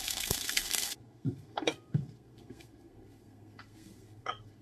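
Longganisa fried rice sizzling in a pan as it is stirred, cutting off abruptly about a second in. A few short clinks and knocks of dishware follow.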